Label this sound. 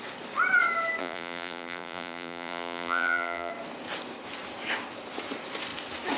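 cat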